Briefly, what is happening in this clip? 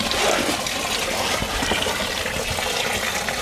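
Engine coolant pouring steadily from a radiator hose outlet and splashing down a plastic chute into a bucket. It flows freely because the reservoir cap is off, which breaks the air seal and lets air into the cooling system.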